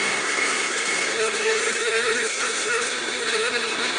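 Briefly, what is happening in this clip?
Upright vacuum cleaner running steadily on carpet, a constant motor whine.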